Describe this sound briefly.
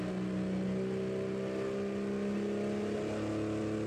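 Super modified four-wheel-drive pulling truck's engine running loud at full throttle during a pull.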